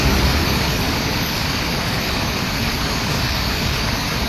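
Floodwater of a rain-swollen hill stream in spate, rushing past in a steady, loud wash of turbulent water.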